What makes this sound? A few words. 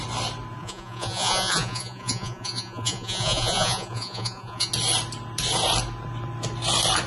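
vegetable peeler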